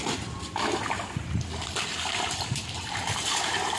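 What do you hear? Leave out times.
Water splashing and sloshing in irregular bursts, with scattered knocks.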